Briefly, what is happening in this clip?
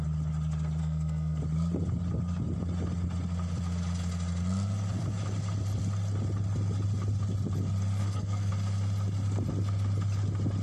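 Rice combine harvester's diesel engine running steadily as the half-track machine drives along a dirt road.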